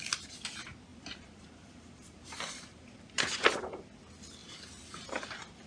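Sheets of paper being handled and shuffled: several short rustles, the loudest a little under three and a half seconds in.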